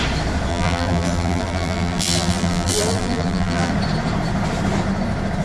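Steel reinforcing rods (rebar) being handled and laid on dirt ground: a scraping swish at the start, then two short sharp metallic clanks a little after one and a half and two and a half seconds in, over a steady low hum.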